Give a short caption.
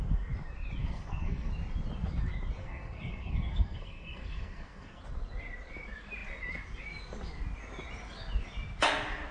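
Small birds chirping and singing in the trees over a steady low rumble.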